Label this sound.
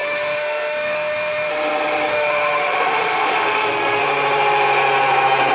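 angle grinder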